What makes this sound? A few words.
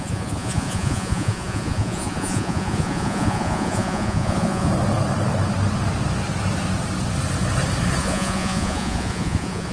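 road traffic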